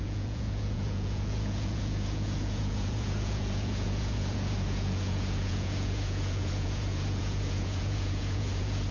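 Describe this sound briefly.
Multicrop thresher running under load as crop is fed into it.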